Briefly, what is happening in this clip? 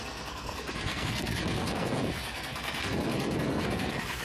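Boat engine running steadily.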